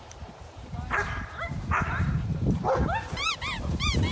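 German Shepherds barking sharply several times, followed by a quick run of high, arching squeaks.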